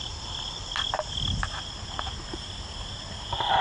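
Steady chorus of field insects, a continuous high chirring. About a second in come two sharp clicks in quick succession, the loudest sounds here, followed by a few lighter ticks.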